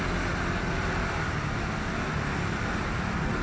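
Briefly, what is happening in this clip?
Ride noise from a motor scooter moving slowly through wet city traffic: a steady low rumble of engine and road noise with a haze of traffic.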